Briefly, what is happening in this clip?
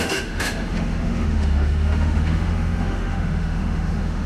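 Hyundai 290LC-9 crawler excavator's diesel engine running steadily under load as it tracks up steel ramps onto a lowbed trailer.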